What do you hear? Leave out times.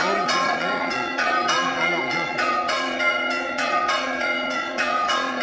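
Greek Orthodox church bells ringing continuously, a rapid, unbroken pattern of overlapping strokes, with faint crowd voices beneath.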